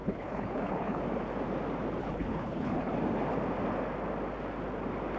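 Small waves breaking and washing up a pebble shore, a steady rushing noise mixed with wind blowing on the microphone.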